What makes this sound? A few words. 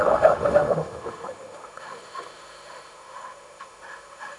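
water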